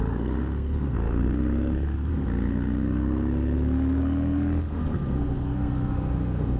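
Harley-Davidson Dyna's V-twin through a Bassani Road Rage 3 exhaust, pulling hard through the gears. The engine note climbs, drops back at upshifts about one and two and a half seconds in, and climbs again. Near five seconds the throttle is rolled off and the engine settles to a steady cruise.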